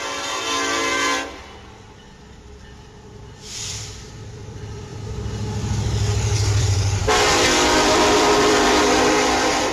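BNSF diesel freight locomotive passing close by and sounding its multi-tone air horn in two long blasts: the first ends about one and a half seconds in, the second and louder one comes about seven seconds in and lasts nearly three seconds. The engine's low rumble swells between the blasts, and near the end the container cars roll by.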